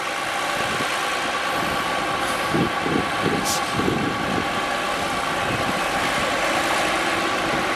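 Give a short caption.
Heavy diesel earthmoving machinery, a dump truck or bulldozer, running steadily, with a thin steady whine over the engine noise.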